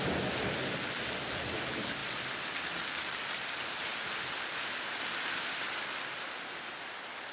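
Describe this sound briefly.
Steady rain hissing throughout.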